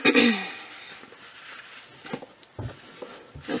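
A person coughs once at the start, the loudest sound here. Afterwards come faint light taps and rustling as a roll of cotton fabric strips is handled.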